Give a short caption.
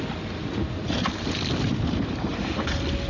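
Strong wind buffeting the microphone on a sailing yacht's deck, over the wash of the sea, with a few sharp cracks.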